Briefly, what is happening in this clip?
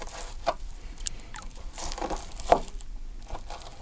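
Fillet knife cutting a raw striped bass into chunks for chum: wet squishing and scraping, with many short, sharp, irregular clicks and smacks.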